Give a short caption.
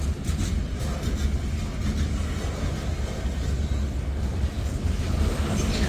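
Freight train's boxcars rolling past.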